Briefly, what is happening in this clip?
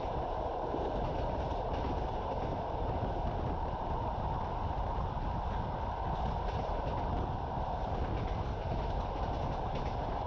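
Passenger coach running along the line: a steady rumble and rush of wheels on rails and passing air, heard at a coach window, with no breaks or changes.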